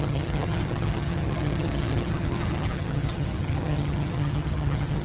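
Small waves lapping on a sandy shore, with wind rumbling on the microphone. A faint steady hum runs under it and fades out about four seconds in.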